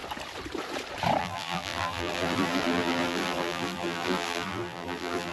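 Dogs running and splashing through shallow lake water.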